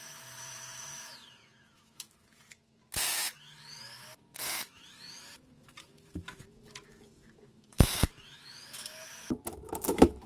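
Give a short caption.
MIG welder laying short crackling tack welds on a square steel-tube frame, the bursts coming one after another.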